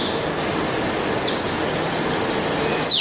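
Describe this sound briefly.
Songbird calling in woodland.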